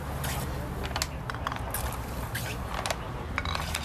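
Scattered clinks and clatter of metal cooking utensils at a tandoor, over a steady low hum.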